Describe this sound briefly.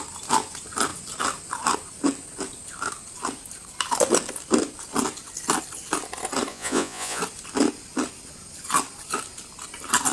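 Clear ice cubes being crunched and chewed between the teeth, close to the microphone.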